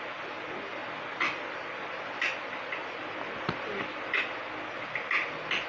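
Plastic DVD cases being handled, making about seven sharp, separate clicks and taps over a steady hiss.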